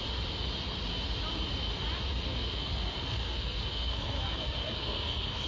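Steady running noise of a Honolulu Skyline driverless light-rail car in motion, heard from inside the passenger car: an even low rumble with a thin, constant high whine over it.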